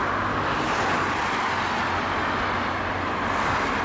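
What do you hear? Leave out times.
Steady roar of road traffic.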